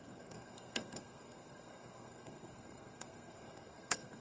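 A few small sharp metallic clicks, a close pair about a second in and a louder one near the end, as a flat retaining ring is worked from groove to groove along a 1970 Honda CB450 fork tube.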